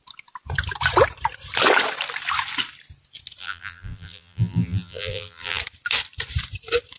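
Muddy river water sloshing and dripping as leafy mangrove branches are pulled and rustled through it, loudest about one and a half seconds in, with scattered short crackles and drips in the second half.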